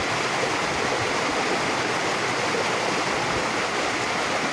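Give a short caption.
Small waterfall cascading down rock ledges: a steady rush of falling, splashing water close by.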